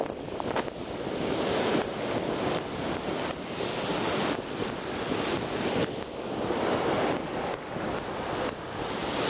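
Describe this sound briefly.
Sea surf washing in and out over a sandy beach, rising and falling in waves, with wind buffeting the microphone.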